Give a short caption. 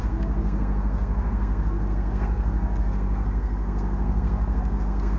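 An engine idling steadily, a low hum with a fast, even throb.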